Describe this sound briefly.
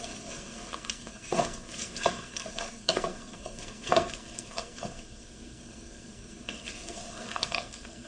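Wooden spatula stirring ground beef and frozen mixed vegetables in a frying pan, with irregular knocks and scrapes against the pan.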